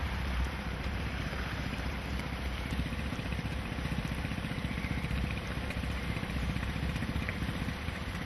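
Motorboat engine running steadily while the boat cruises, a constant low drone with wind on the microphone.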